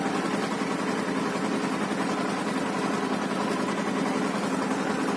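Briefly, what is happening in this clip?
Vladimir T-25 tractor's two-cylinder air-cooled diesel engine running steadily under load as it pulls a cultivator through the soil.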